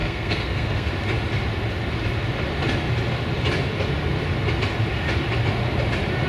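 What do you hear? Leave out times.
Romanian 060-EA1 Co-Co electric locomotive moving slowly on a shunting move. Its wheels click over rail joints and points under a steady machinery hum.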